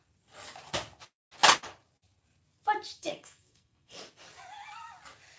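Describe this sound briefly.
A heat gun dropped.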